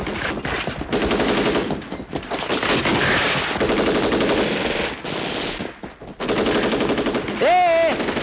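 Sustained bursts of automatic gunfire, rapid and near-continuous, easing off briefly about two-thirds of the way through. Near the end a man gives a short shout over the firing.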